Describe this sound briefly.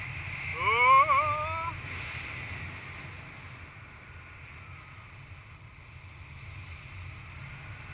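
Steady rush of airflow over the camera microphone in paraglider flight, a low rumbling buffet that swells and eases.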